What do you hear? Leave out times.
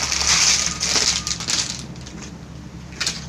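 Crinkling and rustling of packaged suit fabric as it is handled and unfolded on a shop counter.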